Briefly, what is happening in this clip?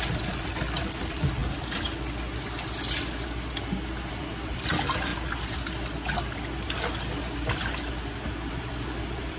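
Kitchen handling sounds: irregular clinks and knocks of metal cookware and utensils around a colander of wet salt cod, with some wet, liquid sounds, over a steady low hum.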